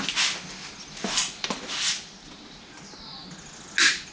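Bicycle brake cable and housing being handled and tucked into place on a kids' bike: soft scraping and rustling, a short high squeak just past three seconds, then one sharp click about four seconds in.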